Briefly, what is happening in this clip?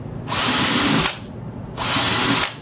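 Handheld power drill boring a row of holes through a kayak hull.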